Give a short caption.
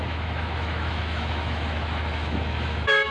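A concrete pump truck's engine drones steadily while the pump delivers concrete through its hose.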